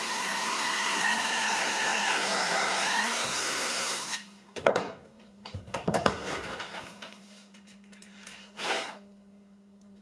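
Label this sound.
cordless drill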